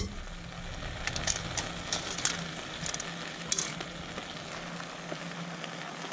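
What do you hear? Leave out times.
Vegetables sizzling in a cast iron cauldron over a wood-burning stove, with scattered clicks and clinks.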